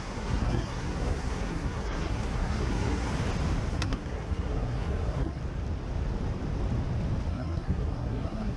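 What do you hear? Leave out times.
River rapids rushing loudly and steadily around a canoe, with wind buffeting the microphone.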